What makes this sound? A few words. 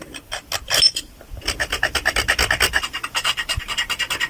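bone scraping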